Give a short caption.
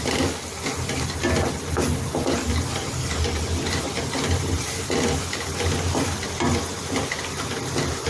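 A spatula scraping and knocking against a nonstick kadai as spice masala is stirred and roasted.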